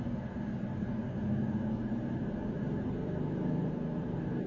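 Steady low background rumble with no speech: room noise in an office, picked up by a phone microphone.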